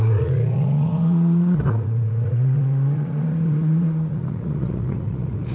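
C8 Corvette Stingray's 6.2-litre V8 accelerating away through a newly fitted LMR stainless-steel cat-back exhaust: the pitch climbs, drops sharply at an upshift about one and a half seconds in, then rises again and holds as the car drives off.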